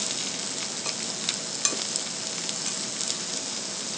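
Corn tortillas topped with shredded chicken frying on a hot flattop griddle: a steady, quiet sizzle, with a few light clicks.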